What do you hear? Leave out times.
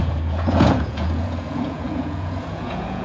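Automated side-loader garbage truck working at the curb: engine and hydraulics rising and falling in pitch as the arm lifts and tips trash carts.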